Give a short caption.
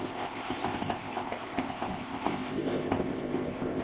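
Passenger train running on the rails, heard from an open carriage doorway, its wheels clattering steadily with a dense run of clicks.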